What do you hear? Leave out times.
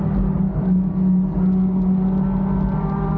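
Race car's engine heard from inside the cockpit under load.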